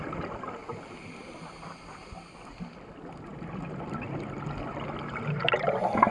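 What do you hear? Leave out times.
Scuba diver breathing through a regulator underwater.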